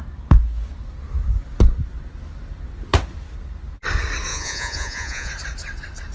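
Three sharp smacks about a second and a quarter apart, the first the loudest, followed by a low, steady hiss of room noise with faint ticks.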